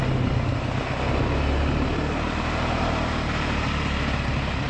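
ATV engine running steadily under load as the quad ploughs through deep snow.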